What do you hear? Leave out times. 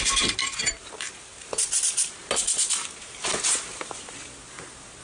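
Hand ratchet clicking in quick runs as a 6 mm hex socket backs out the brake disc's retaining screw.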